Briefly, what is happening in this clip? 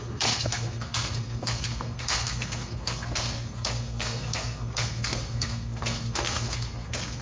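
Épée bout: irregular metallic clinks of blades and quick footsteps on the fencing piste.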